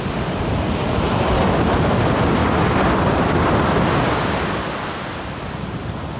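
Ocean surf: a wave breaks and its foam rushes up the beach, the wash swelling to a peak about halfway through and then fading away.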